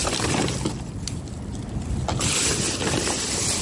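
Thin plastic trash bag rustling and crinkling as a gloved hand rummages through it, with cardboard product boxes shifting and clicking against each other. A burst of rustling at the start, a quieter stretch with a couple of sharp clicks, then louder continuous rustling from about halfway.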